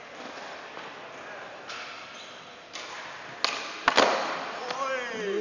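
A skateboard strikes a concrete floor sharply two or three times in quick succession about two-thirds of the way in, over background chatter in a large hall. A voice then calls out in a drawn-out shout.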